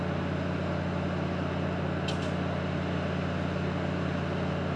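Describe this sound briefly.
Diesel multiple unit's engine idling steadily, a constant low drone that does not change.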